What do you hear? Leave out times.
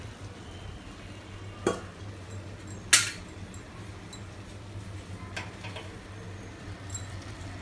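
Kitchen utensil sounds while biryani is layered in a kadai: a few sharp metal clinks of a steel spoon against a steel bowl and pan.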